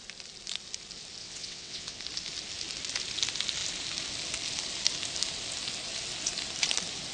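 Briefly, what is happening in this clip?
Bacon strips frying on a griddle.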